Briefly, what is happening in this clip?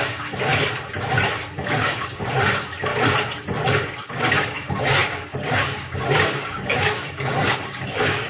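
Brastemp top-loading washing machine agitating water in its tub.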